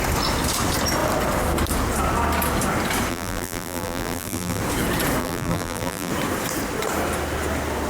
Asola MN, Italy - closing of the open air market square
the sellers are closing the market, packing up their moving booths and putting goods into their vans before leaving. some are sellings last vegetables, some others talking each other before going home
24 October 2012, 14:30